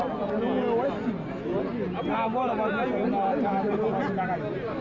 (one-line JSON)
{"title": "Football pitch, Sinazongwe, Zambia - At the Saturday match....", "date": "2018-07-14 16:20:00", "description": "... the match in full swing...", "latitude": "-17.25", "longitude": "27.45", "altitude": "497", "timezone": "Africa/Lusaka"}